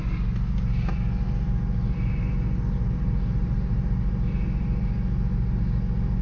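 Steady low machine hum with a faint high tone held over it, and a faint tap about a second in.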